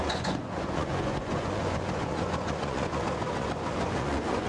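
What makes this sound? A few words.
truck engine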